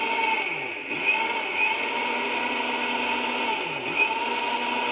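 Sahara Pride mixer grinder running at speed with its small stainless-steel dry-grinding jar, milling dry rice and red lentils into powder. It is a steady motor whine with blades churning, and it dips briefly about half a second in.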